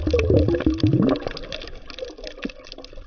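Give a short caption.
Underwater sound through a submerged camera: a steady crackle of fine clicks.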